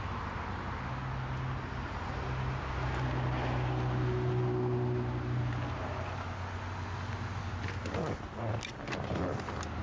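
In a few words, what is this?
vehicle engine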